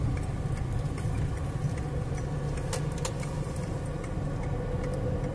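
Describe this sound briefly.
Car cabin noise while driving: a steady low engine and tyre rumble, rising and falling gently with speed.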